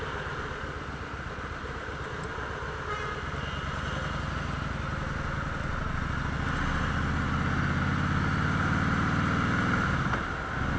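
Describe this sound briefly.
Harley-Davidson Softail FLSTFI's V-twin engine running under the rider as the bike moves through traffic, over steady wind and road hiss.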